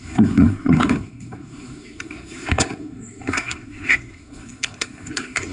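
Knocks and scraping of hard plastic as pieces of a plastic bucket, just cut apart with a utility knife, are handled and set down. The loudest knocks come in the first second, with a few short sharp clicks near the end.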